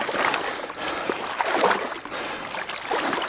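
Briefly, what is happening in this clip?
A person wading through water.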